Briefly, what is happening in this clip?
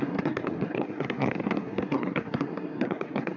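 Fireworks display.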